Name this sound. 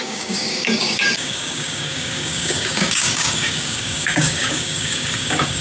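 spoon and pan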